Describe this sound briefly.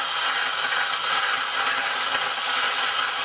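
Homemade turbojet built from a car turbocharger, with a cocktail-shaker combustion chamber, running: a steady roar of burning fuel and rushing air.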